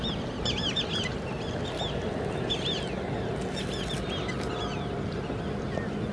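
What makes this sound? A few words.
waterbirds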